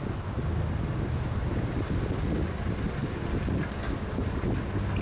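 Steady low rumble of traffic noise, with wind buffeting the microphone.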